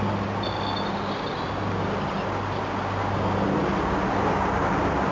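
A single sharp click from a croquet stroke, mallet and balls, right at the start. It is followed by steady outdoor background with a low hum and a short bird chirp about half a second in.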